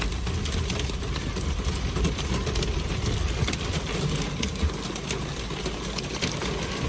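Hail and heavy rain hitting the car's roof and windshield, heard from inside the cabin: a dense, irregular patter of sharp ticks over a steady low rumble.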